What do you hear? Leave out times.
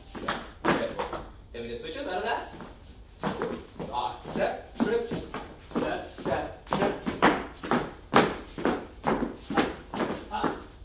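Swing dance footwork.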